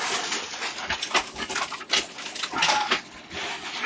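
Plastic packaging bags crinkling and rustling as they are handled and opened, in irregular crackles with a sharp loud one about two seconds in.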